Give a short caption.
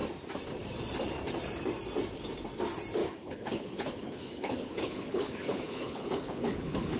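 Intercity passenger coaches rolling past behind a departing electric locomotive, wheels clattering over the rail joints.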